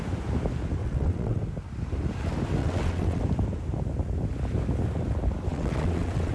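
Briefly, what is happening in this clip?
Small waves breaking and washing up a sandy beach, swelling a few times, with wind rumbling on the microphone.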